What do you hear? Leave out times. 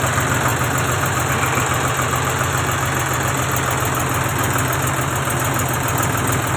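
John Deere 5310 tractor's three-cylinder diesel engine running steadily at idle, freshly rebuilt with new piston rings.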